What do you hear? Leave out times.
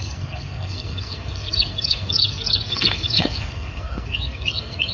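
Small birds chirping in a rapid, continuous chorus of short high calls, with a few sharp clicks.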